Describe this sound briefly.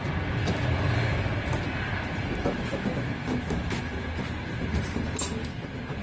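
Running noise of an Italo AGV high-speed train heard from inside the carriages and the vestibule between them: a steady rumble and rush, with scattered light clicks and knocks.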